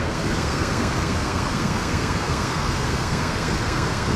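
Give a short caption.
Steady rushing of a flowing river, an even noise with no breaks.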